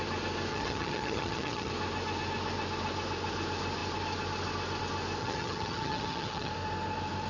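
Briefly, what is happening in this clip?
Tractor-driven grain thresher running.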